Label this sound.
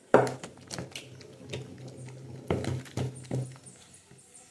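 wooden spoon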